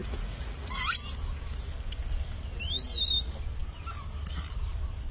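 Two loud animal calls about two seconds apart, each a short whistle sliding upward in pitch, over a steady low rumble.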